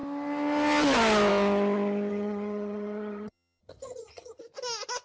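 A car speeds past, its engine note dropping in pitch as it goes by and then cutting off abruptly. About three and a half seconds in, high-pitched laughing begins.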